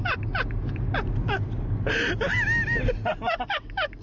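People laughing hard inside a car, in quick repeated bursts with a louder squealing cry midway, over the steady low rumble of the car's cabin.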